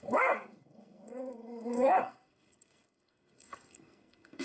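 Dog begging for food with two vocal whines: a short one that rises and falls, then a longer, lower one held steady before it climbs and drops away about two seconds in.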